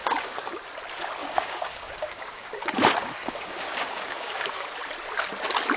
Norrmjöle klappuden rocks. Sea on rocks.
Sea lapping against rocks on coastline.
Umeå, Sweden, 17 June 2011